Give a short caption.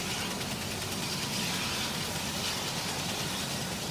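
Sikorsky S-92 helicopter running on the ground with its main rotor turning: a steady high turbine whine and hiss from its twin turboshaft engines over a low rotor hum.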